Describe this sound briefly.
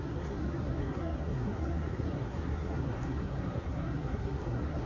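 Steady engine and road noise heard inside a moving bus at highway speed, a low, even rumble.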